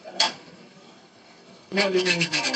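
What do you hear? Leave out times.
A metal spatula stirring and scraping chicken pieces in thick masala around a pan, with scattered clicks of metal on the pan over a low sizzle.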